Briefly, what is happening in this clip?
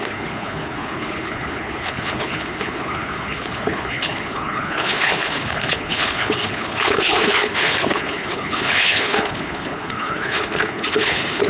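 A hand mixing raw rohu fish pieces with masala, chopped onion and curry leaves in a steel pot: wet squelching and clicks of the fish against the steel.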